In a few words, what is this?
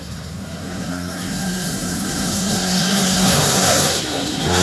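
quad bike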